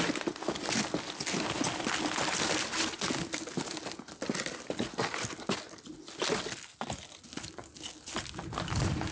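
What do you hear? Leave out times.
Footsteps crunching over dry twigs, bark and forest litter.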